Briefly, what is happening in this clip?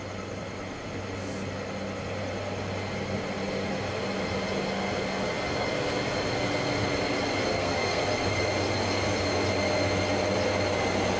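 JR Kyushu YC1 series hybrid diesel railcar with Hitachi VVVF inverter drives, arriving.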